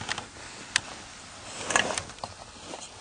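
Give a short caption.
Handling noise of a handheld camera.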